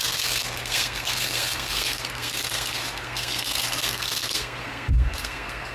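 Light clicking and rattling of small objects being handled, then one dull thump about four and a half seconds in.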